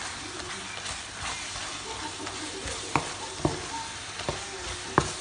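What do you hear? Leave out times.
Pineapple chunks cooking down in sugar syrup, sizzling steadily in a nonstick wok while a wooden spatula stirs them and knocks against the pan several times. The filling is being reduced until its liquid dries off.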